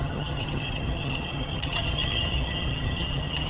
Seaplane Hangar Tallinn, Raviv installation tests
and testing a special sound installation in the hangar
Tallinn, Estonia, 27 May 2010